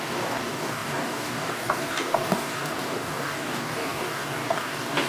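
A steady sizzling hiss of oil frying, with a few short, sharp knife clicks against a wooden cutting board as a braised pig's trotter is cut from the bone.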